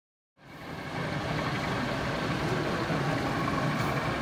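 Silent for the first half-second, then the engine sound of a model diesel locomotive fades in and runs steadily at idle.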